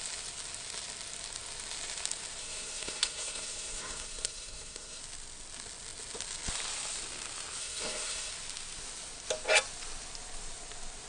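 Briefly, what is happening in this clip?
Pork spare ribs sizzling steadily on a charcoal grill.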